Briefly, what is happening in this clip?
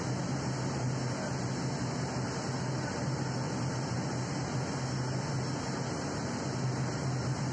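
Steady low drone of a river passenger launch's engine under way, mixed with the rushing of churned water and wind.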